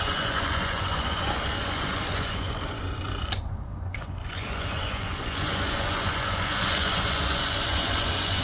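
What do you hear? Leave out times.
Märklin Z scale BR 285 model diesel locomotive running on its track: its tiny electric motor gives a steady high-pitched whine that drifts slightly in pitch, over a haze of wheel and track noise, with a few sharp clicks.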